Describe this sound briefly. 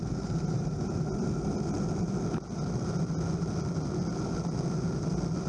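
Yamaha Drag Star V-twin motorcycle engine pulling away from low speed.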